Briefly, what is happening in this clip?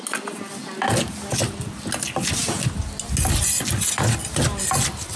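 Kitchen utensils knocking and scraping against wood as a salad is prepared.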